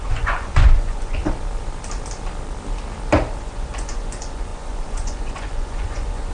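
Light, scattered clicking of typing on a keyboard, with two sharp thumps, the louder about half a second in and another about three seconds in.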